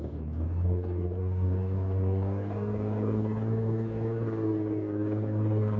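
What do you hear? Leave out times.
Toyota FJ Cruiser's 4.0-litre V6 working hard under load as the truck climbs a steep dirt bank. The engine note changes several times as the throttle is worked.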